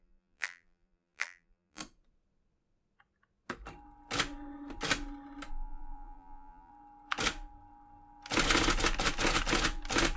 Typing sounds from my IBM Electric Typewriter Model 85 (the 65 and 95 will sound the same, typing mechanism and keyboard are identical between machines) with the typewriter turned on, first 4 snaps are my snapping my fingers followed by flipping both power switches and beginning typing. There are also sounds of the typing element and carriage moving in this recording as well.